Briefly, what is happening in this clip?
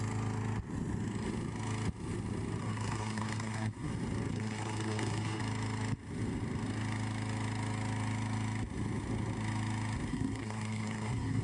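Petrol-engine inflator fan running steadily at full speed, blowing cold air into a hot-air balloon envelope during cold inflation.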